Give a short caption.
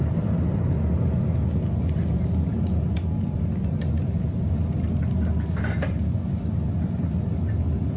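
Steady low rumble of workshop machinery running throughout, with scattered metallic clinks and knocks as scrap metal parts and steel tongs strike one another and the steel mould.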